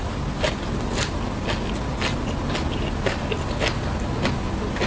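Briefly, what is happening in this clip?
Close-miked eating: crunchy bites and chewing of raw leafy vegetables (lalapan), a steady run of sharp mouth clicks and crunches throughout.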